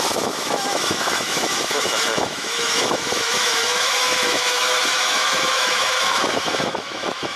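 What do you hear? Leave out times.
Zip wire trolley running down the steel cable.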